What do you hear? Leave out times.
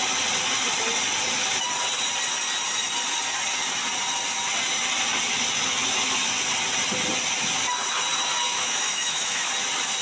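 Large sawmill band saw cutting a mahogany log into long planks: a loud, steady, high-pitched hiss and whine of the blade running through the wood.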